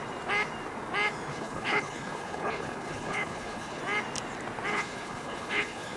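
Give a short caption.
Mallard duck quacking.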